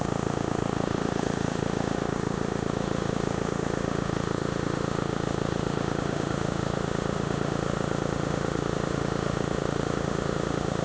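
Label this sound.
rotavator engine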